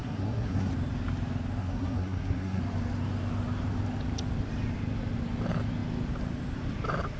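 A motor vehicle's engine running steadily, a low hum that fades out about six and a half seconds in. Two brief, faint higher sounds come near the end.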